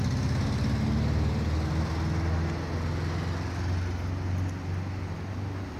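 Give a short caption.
A motor vehicle's engine running close by.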